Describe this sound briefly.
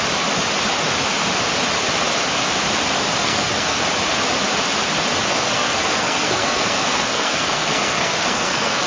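Steady rush of flowing river water.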